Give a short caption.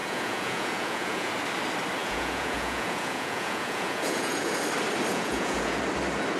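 Covered hopper cars of a grain train rolling past close by, wheels clicking over the rail joints.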